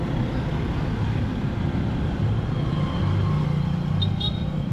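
Street traffic dominated by motorcycle and scooter engines running close by, a steady low rumble that swells in the second half. A few short high chirps sound about four seconds in.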